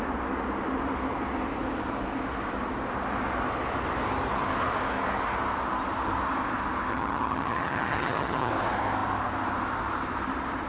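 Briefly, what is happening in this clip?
Airbus A380's four jet engines at takeoff thrust on the takeoff roll.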